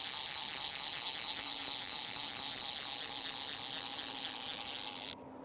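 Fly reel's click-and-pawl drag buzzing in a rapid run of clicks over a steady hiss as a small trout is reeled in. The hiss and clicking cut off abruptly about five seconds in.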